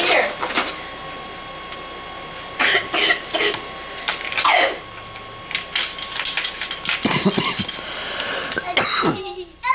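Indistinct children's voices and short exclamations in a room, with a cough, and scattered clicks and knocks from toys being handled.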